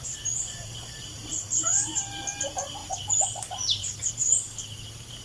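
Small birds chirping: many short, high chirps scattered throughout, with one longer falling call about three and a half seconds in.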